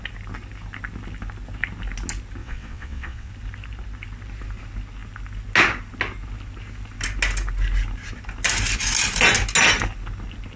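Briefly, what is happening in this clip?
Pot of noodle broth simmering.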